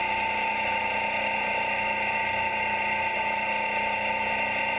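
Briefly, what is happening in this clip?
Suzuki DL650 V-Strom's V-twin engine running under way, heard close up from the engine guard with heavy wind and road noise.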